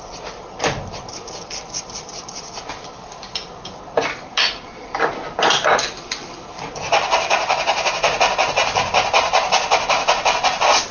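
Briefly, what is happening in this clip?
Charcoal pencil scratching across paper in quick, short hatching strokes that come in bursts.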